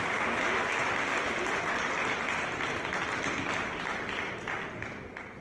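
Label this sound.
applause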